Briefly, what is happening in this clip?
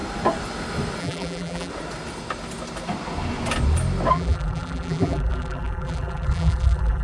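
Car engine running at low revs.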